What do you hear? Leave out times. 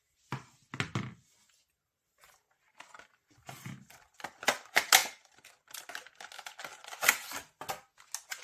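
Crinkling and rustling of a clear plastic blister pack and its paper insert being handled and opened to take out a phone case, in two long spells.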